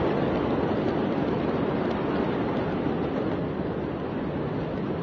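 Steady loud rushing rumble of a large warehouse fire burning and billowing smoke, picked up on a phone microphone, with a few faint crackles in the first half.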